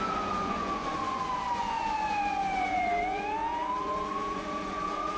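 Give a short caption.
Fire truck siren on a slow wail.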